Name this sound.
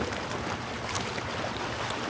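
water and wind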